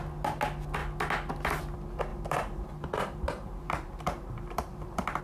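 A small screwdriver driving screws into a MacBook Pro's aluminium bottom cover: light, irregular clicks and taps of metal on metal, several a second.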